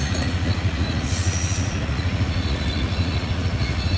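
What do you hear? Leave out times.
Diesel locomotive engine running with a steady low, pulsing throb as the locomotive approaches slowly.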